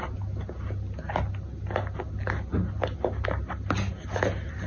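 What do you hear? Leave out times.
A toddler chewing strawberry pieces.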